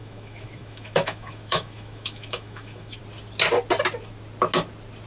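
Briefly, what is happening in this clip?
Handling clatter at a wall cupboard.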